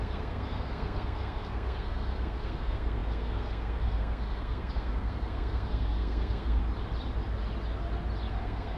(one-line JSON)
{"title": "dawn window, Karl Liebknecht Straße, Berlin, Germany - sunrise at 04:54", "date": "2013-05-27 04:53:00", "description": "sunrise sonicscape from open window at second floor ... for all the morning angels around at the time\nstudy of reversing time through space on the occasion of repeatable events of the alexanderplatz ambiance", "latitude": "52.52", "longitude": "13.41", "altitude": "47", "timezone": "Europe/Berlin"}